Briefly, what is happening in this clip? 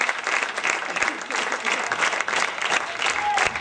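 Theatre audience applauding steadily during a curtain call.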